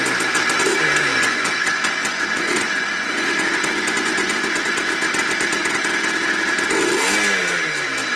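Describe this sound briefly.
Yamaha Blaster 200's single-cylinder two-stroke engine running after a rebuild, idling and blipped up and down on the throttle several times. It has a slightly bearing-like note from the freshly replaced bearings, which the owner expects to quiet down with a few minutes of runtime.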